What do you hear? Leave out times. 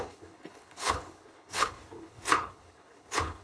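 A pot of saag greens bubbling at the boil and being stirred.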